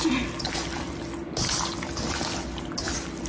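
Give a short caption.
Hands squishing and turning raw chicken pieces in dry spice powder in a stainless steel bowl, with irregular wet squelches and soft slaps.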